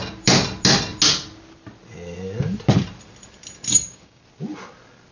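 Blows on the T-handle of a brass cleaning rod, driving a squib bullet out of a Glock pistol barrel held in a bench block: four quick, sharp knocks within about a second and a half, another knock about two and a half seconds in, and a light ringing clink about three and a half seconds in.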